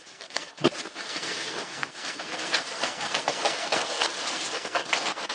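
Ice cubes clattering and rattling in a steel tray as they are packed by hand around a plastic-bagged carcass, with one sharp knock just under a second in.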